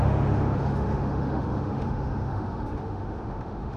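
A low engine hum that fades away, as from a passing motor; its steady pitched drone drops out about two and a half seconds in.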